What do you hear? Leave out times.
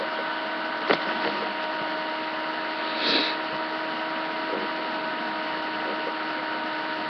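Steady electrical hum holding one pitch.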